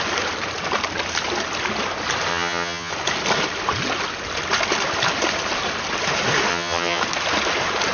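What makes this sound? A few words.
waves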